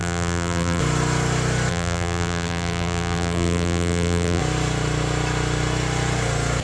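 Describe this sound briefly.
Small Briggs & Stratton 13.5 hp petrol engine of a 1-ton mini excavator running steadily under load while digging, its pitch wavering as the hydraulics work.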